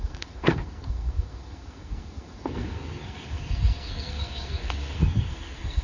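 Car's electric windows running together on comfort closing, a faint steady motor hum through the middle, with a sharp click about half a second in. Birds chirp briefly in the middle.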